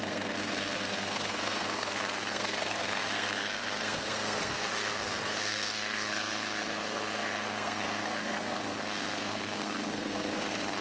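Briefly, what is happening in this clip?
Small light helicopter running on the ground. Its engine note holds steady.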